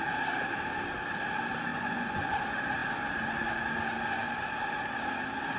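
Honey bees buzzing in a steady hum around an open hive frame, with the buzz of a single bee rising and fading now and then.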